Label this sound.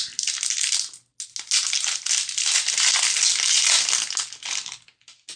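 card pack wrapper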